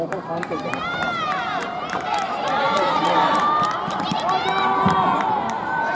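Several voices shouting and calling out at once across the ballfield, overlapping, with scattered sharp clicks.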